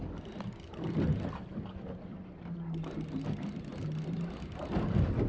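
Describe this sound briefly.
Steady hum of a boat motor with wind and water noise on the microphone, and indistinct voices now and then.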